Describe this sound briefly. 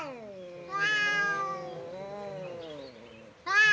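Two domestic cats yowling at each other in a face-to-face territorial standoff. It is a series of long, wavering yowls that rise and fall in pitch, about four of them one after another.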